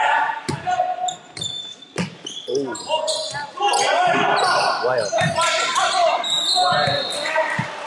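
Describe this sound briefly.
Basketball being dribbled and bouncing on a hardwood court during live play, in short irregular runs of thuds. Players' shouted calls mix in, and everything echoes around the large sports hall.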